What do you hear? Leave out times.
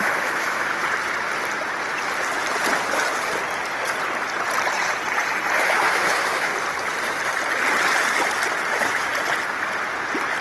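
Fast-flowing river water rushing steadily over rocks, with a few brief louder splashes now and then.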